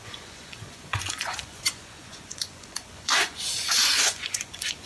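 Scissors cutting open the plastic wrapping around a stack of thin wooden craft boards. A few light clicks as the scissors and pack are handled, then about a second of crinkling and snipping plastic, beginning about three seconds in.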